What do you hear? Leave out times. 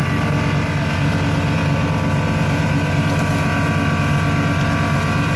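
Off-road 4x4 engine held at steady high revs, a continuous drone with no breaks, while pulling a stuck vehicle through mud on a tow line.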